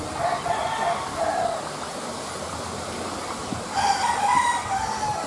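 A rooster crowing twice, the second crow louder and longer, over a steady background hiss.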